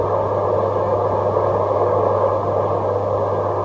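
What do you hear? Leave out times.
Shortwave static hiss from a tube communications receiver, with a steady low mains hum under it, after the digital-mode transmission has stopped.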